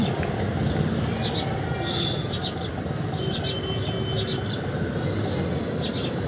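Outdoor ambience: small birds chirping, short high chirps several times over a steady low background rumble.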